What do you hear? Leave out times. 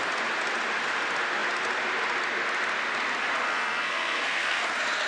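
O-scale model freight train rolling past close by: a steady, loud rushing rattle of its wheels on the rails.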